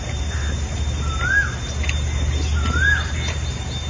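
A bird calling repeatedly outdoors: a short note that rises and then falls, three times about a second and a half apart.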